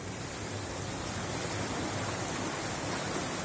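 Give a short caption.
Rushing of a flooded river.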